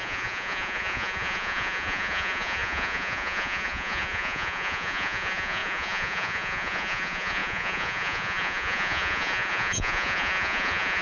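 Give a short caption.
Crowd applauding steadily.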